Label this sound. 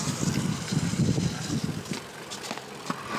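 bike wheels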